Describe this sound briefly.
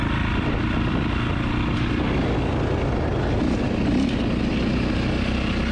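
Dirt bike engine running under way on a trail, its pitch rising and falling a few times with the throttle.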